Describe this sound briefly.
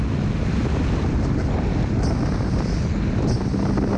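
Wind buffeting the microphone of a moving motorcycle at road speed, loud and steady, with a low engine drone and road noise beneath it.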